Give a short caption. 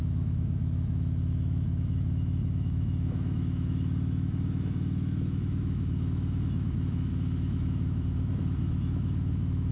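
Harley-Davidson V-twin motorcycle engine running steadily at low speed while riding.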